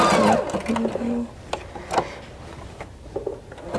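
Sewing machine motor running at a steady whine while satin-stitching a zigzag over a cutwork bar, then winding down and stopping about half a second in. Afterwards only a few faint clicks from handling the machine and fabric.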